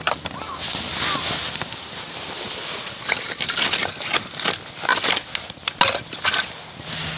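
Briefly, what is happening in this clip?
Small kindling fire of dry conifer twigs crackling with many sharp pops as it catches.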